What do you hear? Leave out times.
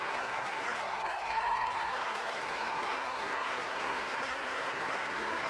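Large audience applauding steadily.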